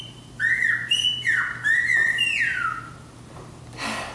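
Silbo Gomero, the whistled language of La Gomera, played through laptop speakers: a run of high whistled notes that glide up and down in short phrases and stop about three seconds in.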